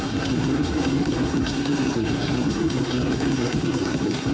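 Commercial planetary stand mixer running on its fast speed, its motor and gearbox giving a steady mechanical drone as the dough hook kneads sticky sourdough dough.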